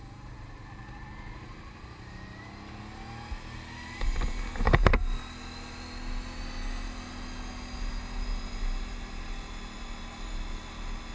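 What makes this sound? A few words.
ATV engine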